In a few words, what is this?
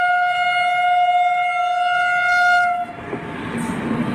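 train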